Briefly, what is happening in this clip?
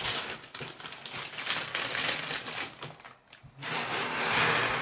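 Thin plastic bags crinkling as they are handled and worked open, with small plastic K'nex pieces clicking and rattling inside them.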